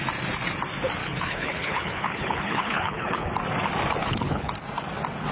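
Wind buffeting the microphone, with a light regular clopping of a horse's hooves, about three a second, as the horse pulls a buggy along the road.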